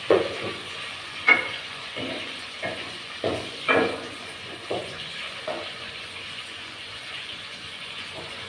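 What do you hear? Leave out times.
Chopped tomatoes sizzling as they fry with onions in a steel pot.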